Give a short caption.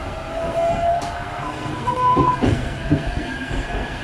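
JR East E531 series electric train accelerating away from a station, heard inside the car: the inverter-driven traction motors whine in several tones that rise steadily in pitch. Under the whine are a running rumble and occasional wheel knocks over rail joints.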